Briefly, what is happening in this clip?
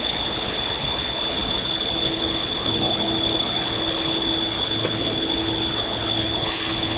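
Automatic bottle filling and labeling line running: a steady high-pitched machine whine over a constant mechanical drone.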